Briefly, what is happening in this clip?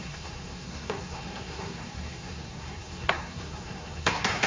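Flour-coated pork chops shallow-frying in hot oil: a steady sizzle, with scattered sharp clicks as a plastic slotted spoon taps and pushes the chops around the pan.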